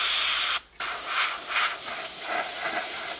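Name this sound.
airbrush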